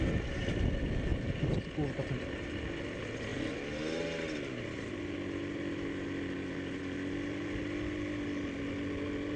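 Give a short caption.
Motorcycle engine under way, heard from the rider's seat with wind rush on the microphone.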